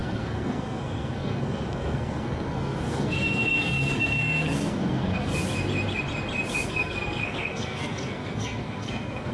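Steady rumble of road traffic. About three and a half seconds in, a loud high call holds one pitch for about a second and a half, followed by a quick run of short high notes for about two seconds.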